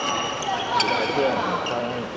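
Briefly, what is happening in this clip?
Badminton play in a large hall: rackets striking the shuttlecock in sharp clicks, and shoes squeaking on the court mat.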